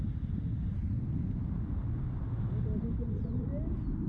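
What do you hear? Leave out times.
Loud, steady wind buffeting an action camera's microphone in flight under a tandem paraglider: a continuous low rumble of rushing air.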